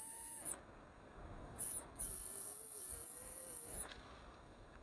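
Dog whistle blown in a shrill, very high steady tone. A long blast ends about half a second in, then comes a short pip and a second long blast of nearly two seconds: a recall signal to call a hunting dog back.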